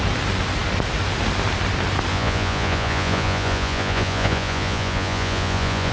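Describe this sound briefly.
Steady hiss and low hum of an old 1930s film soundtrack, with occasional faint crackles and pops scattered through it.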